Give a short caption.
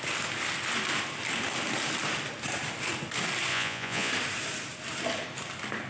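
Cloth wiping and rubbing over a glass TV stand shelf in irregular strokes.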